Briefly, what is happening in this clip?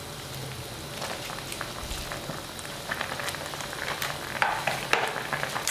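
Beef bone soup simmering in a steel wok, bubbling and crackling steadily.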